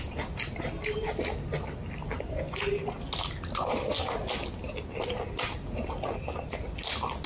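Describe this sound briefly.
Close-miked eating of black-bean-sauce noodles: wet slurps, chewing and lip smacks, with clicks of metal chopsticks.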